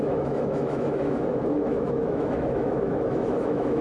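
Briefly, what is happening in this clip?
Tram running on its rails, heard from the driver's cab: steady wheel and rail rumble, with a faint motor whine that falls in pitch and later rises again as the tram eases off and picks up speed.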